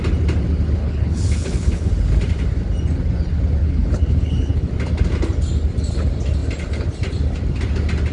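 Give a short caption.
Double-decker coach's diesel engine idling with a steady low drone as it waits at the port gate.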